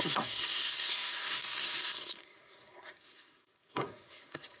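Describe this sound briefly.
Tap water running into a sink over a steel chisel being rinsed.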